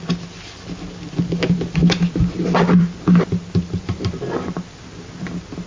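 Warmed liquid malt extract poured in a thick stream into an empty plastic fermenter bucket, landing with irregular soft splats and patter. The splats are busiest in the middle and thin out near the end as the stream dwindles to a trickle. A low steady hum runs underneath.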